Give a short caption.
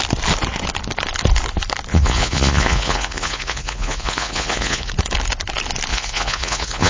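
Thin clear plastic bag crinkling and crackling close to the microphone as fingers pick at its gathered, tied top.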